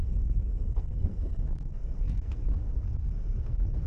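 Wind buffeting the microphone: a loud, unsteady rumble, with a few faint ticks.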